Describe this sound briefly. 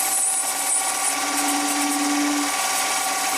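Chinese mini lathe running at a steady speed with a constant motor whine, while a ball turning attachment is swung across the spinning workpiece taking light cuts to form a ball. Two stretches of higher hiss come and go during the cutting.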